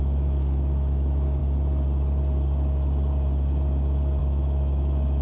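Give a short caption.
Mobility Dipper 4x4 loader's engine running steadily as the machine drives along, with a thin steady whine above the low engine note.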